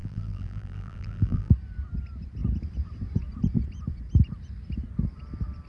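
Birds calling: several drawn-out honk-like calls among many short, high chirps, with irregular low thumps, the loudest about one and a half and five and a half seconds in.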